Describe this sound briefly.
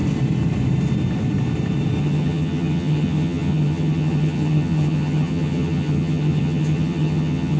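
Jet airliner cabin noise from a seat over the wing: a steady low rush of engine and airflow noise with a faint constant engine whine above it, on approach at low altitude.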